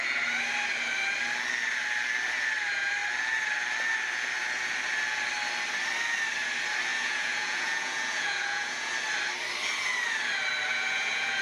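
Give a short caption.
Electric rotary polisher with a buffing pad, running at about 1800 RPM while machine-polishing a plastic headlight lens: a steady motor whine that wavers slightly in pitch throughout.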